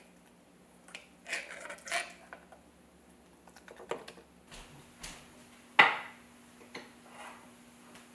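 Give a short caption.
Metal spoons and a pot clinking and scraping against ceramic bowls as food is served out, a string of separate clinks.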